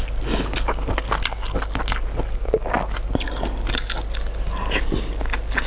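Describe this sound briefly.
A person biting and chewing a soft filled roll up close, with frequent small wet mouth clicks and crackles throughout. A steady low hum runs underneath.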